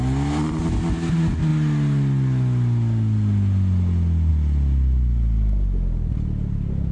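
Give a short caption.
Hyundai Genesis Coupe 2.0T's turbocharged four-cylinder engine, breathing through a high-flow air filter, revved again and again while parked, heard at the tailpipe. Each rev climbs and falls back toward idle, in clusters.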